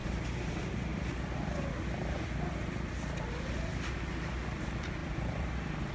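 Kitten purring steadily, close up.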